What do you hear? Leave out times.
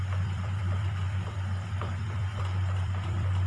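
A steady low hum, with light scrapes and taps of a wooden spatula stirring khoya roasting in ghee in a non-stick kadhai.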